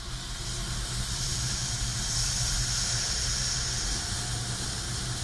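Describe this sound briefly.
Steady rushing wind noise on the camera microphone as a paraglider launches and flies.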